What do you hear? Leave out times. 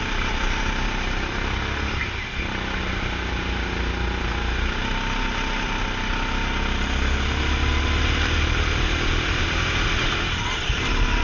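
Go-kart engine running continuously at racing speed.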